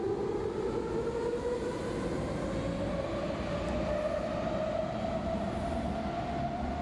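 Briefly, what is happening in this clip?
Athens Metro electric train from the 1990s pulling away.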